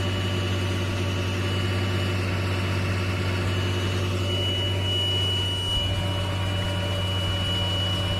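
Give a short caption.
Tractor diesel engine running steadily at a constant speed, heard from the driver's seat while pulling a round baler.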